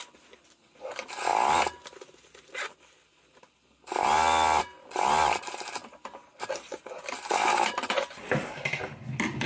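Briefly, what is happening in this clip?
Sewing machine stitching a zipper into a pocket opening, running in many short stop-start bursts as the seam is guided around the zipper.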